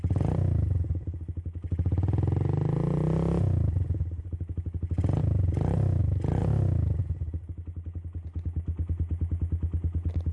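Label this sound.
motorcycle exhaust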